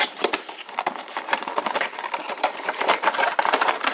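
Cardboard window box being opened by hand and its clear plastic blister tray slid out: a dense, continuous run of crinkling, scraping and small taps.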